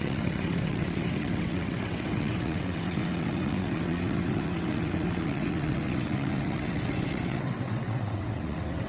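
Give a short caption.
Truck-mounted water well drilling rig running under load: a steady engine note with a loud rush of compressed air blowing dust and cuttings out of the borehole.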